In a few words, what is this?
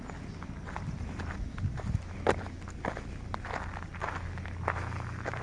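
footsteps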